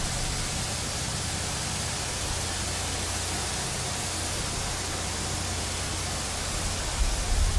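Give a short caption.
The undersized engine that powers the silo doors' hydraulic system running steadily: a constant hiss over a low hum.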